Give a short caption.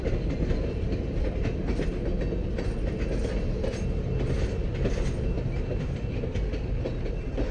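Passenger train cars rolling past at a grade crossing, a steady rumble with wheel clicks over the rail joints.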